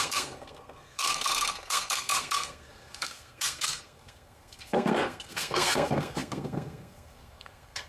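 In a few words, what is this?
file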